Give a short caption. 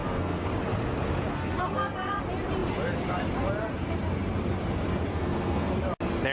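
Busy city street: a steady wash of car and bus traffic.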